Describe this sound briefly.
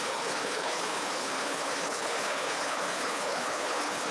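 A field of tour-type modified race cars running at full throttle, their V8 engines a steady layered drone.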